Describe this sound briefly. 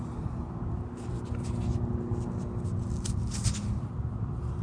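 Fingers crumbling damp soil and rubbing clinging dirt off a small coin, heard as scratchy rustles in several short bursts over a low rumble of handling noise.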